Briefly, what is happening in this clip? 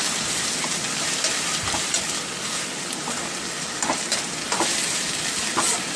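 Onions and a ginger-garlic and garam masala paste frying in hot oil in a steel kadai: a steady sizzle, with a perforated steel spatula stirring and scraping against the pan in scattered clicks.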